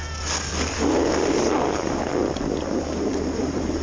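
A brief high gliding squeak in the first second, then a snowboard sliding over packed snow from about a second in: a steady rushing hiss with wind on the microphone.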